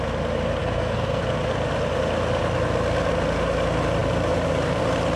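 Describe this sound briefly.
45-ton diesel switcher locomotive running as it rolls slowly past with its flatcars, wheels turning on the rails.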